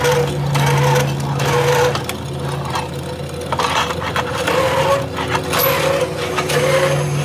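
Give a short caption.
Pillar drilling machine running, its bit cutting bolt holes through a thick steel wheel plate: a steady motor hum with irregular scraping and clicking as the steel chips break away.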